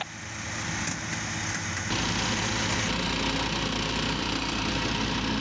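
Small petrol engine of a portable hydraulic rescue-tool power unit running steadily, driving the hydraulic cutters and spreaders. The sound becomes fuller and noisier about two seconds in.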